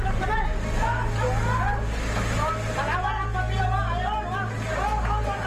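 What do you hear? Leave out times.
Several people shouting and calling out over one another.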